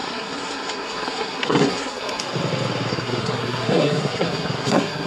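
Small circuit board set down on a table with a sharp knock, then a steady low hum sets in about halfway through, with a couple of light clicks.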